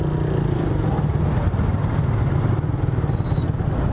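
Suzuki Raider 150R motorcycle's single-cylinder engine running steadily at low speed while filtering through slow traffic, mixed with the hum of surrounding cars and motorcycles.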